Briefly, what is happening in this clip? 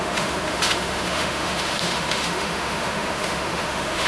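Excavator engine idling steadily. Over it come a few short clicks and squeaks from a lever grease gun being pumped into a bucket-pin grease fitting.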